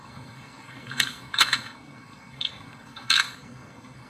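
Sharp clicks and clacks of a fishing knife's interchangeable-blade handle and its plastic and metal parts being handled, a handful of them over about two seconds, the loudest near the end.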